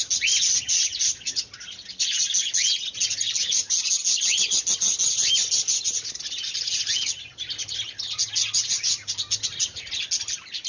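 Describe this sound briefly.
A flock of budgerigars chattering.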